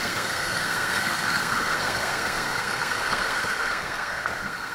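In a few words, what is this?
running water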